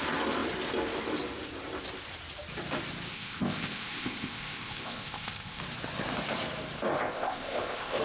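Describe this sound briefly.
Tall grass and millet stalks rustling and crackling against a laden handcart as it is pushed through them, with three sharp knocks from the cart spread through.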